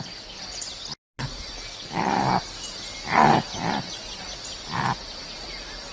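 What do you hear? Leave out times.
Red deer hinds calling.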